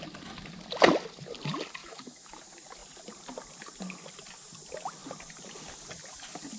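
A small hooked spotted bass splashing at the water's surface beside a kayak: one loud splash about half a second in and a smaller one soon after, then faint dripping and lapping water as the fish is lifted clear.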